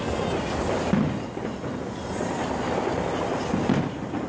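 Aerial fireworks barrage: a continuous rumble of overlapping bursts and crackle, with heavier booms about a second in and again near the end.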